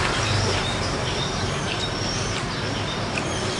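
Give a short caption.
Eating sounds: a metal spoon clinking and scraping on a metal tray, and chewing of noodles and vegetables. A steady motor-vehicle engine hum sits underneath.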